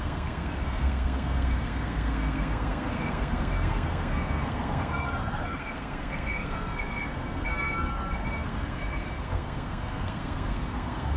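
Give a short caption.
City bus pulling in to a stop and standing with its diesel engine running, over steady road noise.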